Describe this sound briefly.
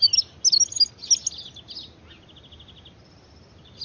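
Birdsong.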